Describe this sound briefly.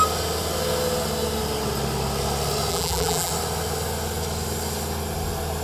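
Heavy construction equipment engine running steadily.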